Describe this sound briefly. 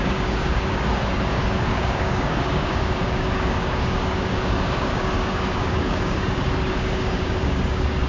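Road traffic crossing an intersection.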